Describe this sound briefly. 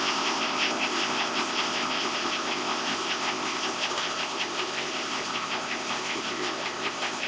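Two-in-1 chaff cutter and cattle feed grinder running steadily while its grinder mills feed into powder: a dense, even mechanical noise with a thin steady whine.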